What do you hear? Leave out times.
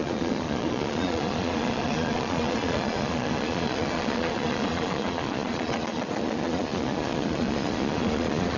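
A freight train's covered hopper cars rolling past close by: a steady rumble of steel wheels on the rail, with a clickety-clack as the wheel sets pass over rail joints.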